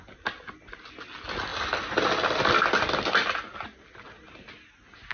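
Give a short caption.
A plastic zip-top bag pulled open with a few sharp clicks.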